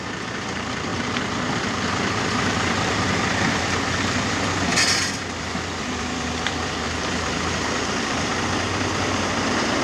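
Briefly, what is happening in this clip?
Tata Hitachi 200 excavator's diesel engine running steadily at a rock quarry face.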